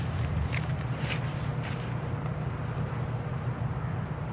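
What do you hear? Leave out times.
Footsteps in flip-flops on grass and soil, with a few soft scuffs and rustles scattered through, over a quiet outdoor background.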